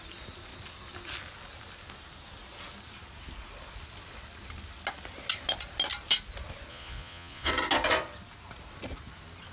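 Metal utensils clinking and scraping against cookware, over a low steady hiss. A quick run of sharp clinks comes about halfway through, and a louder scrape about two seconds later.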